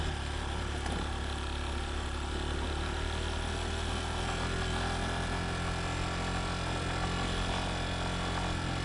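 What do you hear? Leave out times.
Yamaha Serow 250's air-cooled single-cylinder four-stroke engine running steadily while the bike is ridden.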